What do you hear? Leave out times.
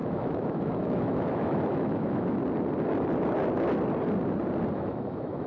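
Loud rushing wind and engine noise.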